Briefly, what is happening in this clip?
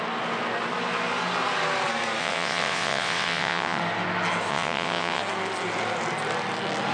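A pack of tuner race cars running on a paved oval, several engines revving at once, their pitch rising and falling as the cars accelerate down the straights and lift through the turns.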